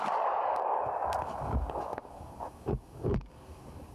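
A single shot from a Glock 26 9mm pistol right at the start, its report carrying on for about a second, followed by three dull low thumps.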